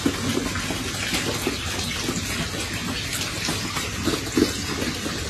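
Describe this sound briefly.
A group of pigs eating wet feed from a trough: continuous slurping, smacking and sloshing.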